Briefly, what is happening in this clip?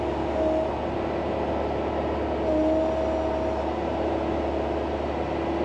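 Hitachi excavator's diesel engine running steadily, heard from inside the cab, with a steady whine over the engine hum.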